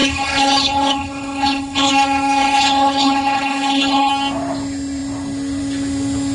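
Electric router spindle motor with a straight bit cutting a mortise into a wooden table leg. A steady high whine runs throughout; the louder, rougher sound of the bit chewing through the wood lasts about four and a half seconds, eases to the spindle alone, then comes back near the end.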